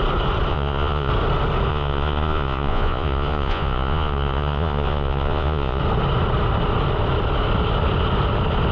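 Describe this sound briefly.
A 13 hp four-stroke single-cylinder rental kart engine running steadily at speed, heard from onboard the kart.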